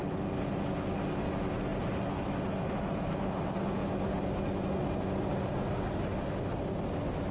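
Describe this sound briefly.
Helicopter in flight heard from on board: the rotor and engine make a steady, loud drone with a constant low hum, over a rush of noise.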